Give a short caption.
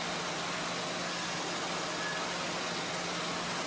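Steady machinery noise of a sawmill's board-handling line, with chain and roller conveyors running under a constant low electric-motor hum; no separate impacts or saw cuts stand out.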